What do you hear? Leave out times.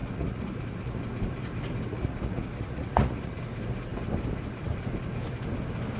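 Vehicle driving along: road and wind noise with a low engine hum that grows louder as it picks up speed.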